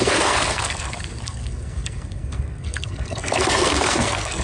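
A large hooked striped bass thrashing and splashing at the water's surface as it is being landed, with a burst of splashing at the start and another about three and a half seconds in.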